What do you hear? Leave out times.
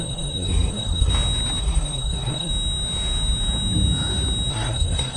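Low, dark rumbling drone of a film soundtrack, with a few soft, brief breath-like sounds over it.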